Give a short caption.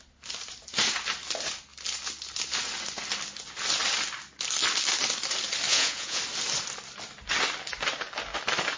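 Packaging being handled, crinkling and rustling in irregular bursts with short pauses between them.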